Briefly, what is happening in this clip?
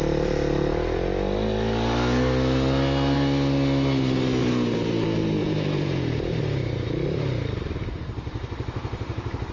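Motorcycle engine revving up as the bike accelerates.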